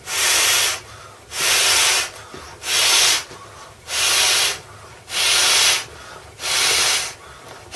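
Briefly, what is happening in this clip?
Breaths blown by mouth into the valve of an inflatable swim ring.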